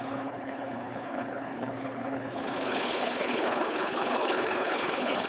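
Craftsman scroll saw running with a steady motor hum; about two and a half seconds in its blade starts cutting a small block of wood, adding a dense rasping hiss that continues.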